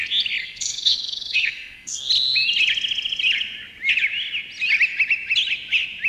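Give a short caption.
Songbirds singing.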